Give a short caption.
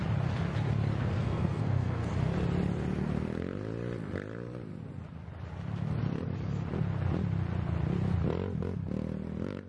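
Several dirt bike engines revving hard as the bikes race past on a muddy grasstrack course, the pitch rising and falling with each throttle change.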